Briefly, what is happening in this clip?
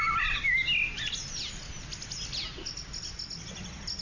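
Several birds chirping, trilling and whistling over a steady low background noise.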